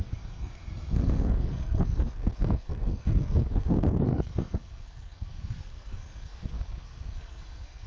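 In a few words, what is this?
wind noise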